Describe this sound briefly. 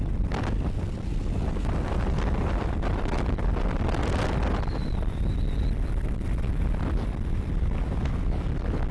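Wind buffeting the microphone of a moving vehicle in strong gusts, over a steady low rumble of road and engine.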